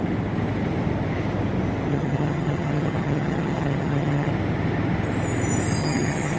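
Street traffic: a steady low rumble of motor vehicles running nearby. About five seconds in there is a brief high-pitched sound lasting a second or two.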